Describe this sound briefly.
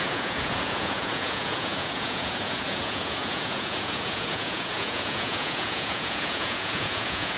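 Steady rushing of water pouring over a rocky cascade, a continuous even roar with no break.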